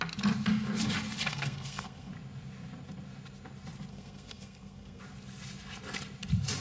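Paper rustling and handling knocks picked up by a podium microphone, in clusters about half a second in and again near the end, over a low steady hum.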